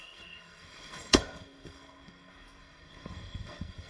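A large steel throwing star (shuriken) hits and sticks in a wooden log target with one sharp thunk about a second in. The struck blade then gives a steady low ring that lasts about two seconds.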